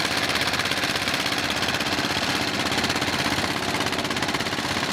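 Motorboat engine running steadily with a fast, even chugging pulse.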